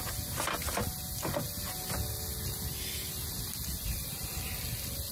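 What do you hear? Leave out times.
Wood fire crackling and popping under a pan, with scattered sharp pops over a steady low rumble.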